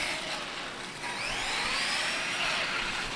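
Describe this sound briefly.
RC monster truck's motor whining as it drives off across concrete.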